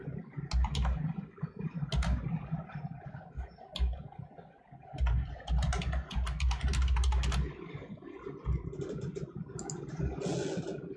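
Typing on a computer keyboard in short bursts of keystrokes, with a fast run of keys about halfway through.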